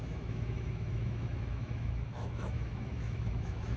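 Steady room tone: a low hum under a faint even hiss, with no distinct events.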